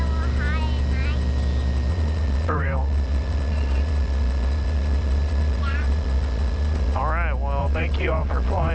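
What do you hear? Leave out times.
Piper Saratoga's six-cylinder piston engine running at low taxi power, a steady low drone heard over the intercom, with a thin steady whine of intercom interference. A child's high-pitched voice comes in over it in several spells.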